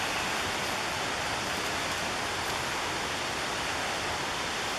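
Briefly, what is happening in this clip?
Steady rush of the Raquette River at Buttermilk Falls, an even, unbroken water noise.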